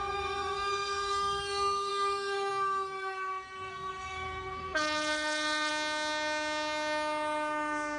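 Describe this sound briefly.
Lorry air horns sounding in long, held blasts as the trucks drive past, one horn following another, over the low rumble of passing truck engines.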